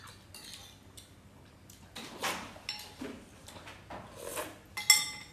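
Mouth sounds of eating and sipping from a spoon, with a spoon clinking sharply once against a glass bowl about four and a half seconds in.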